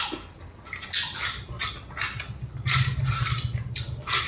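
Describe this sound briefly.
Close-up eating sounds: irregular wet mouth clicks and smacks of someone chewing rice mixed with chamthong stew and singju salad, eaten by hand from a steel plate.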